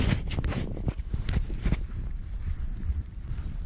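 Wind buffeting the microphone, with several sharp thuds in the first two seconds as a spade digs into the soil.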